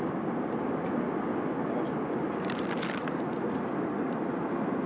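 Steady cabin noise of an Airbus A321 in flight, an even rush of air and engine noise. A brief cluster of clicks and rattles comes about three seconds in.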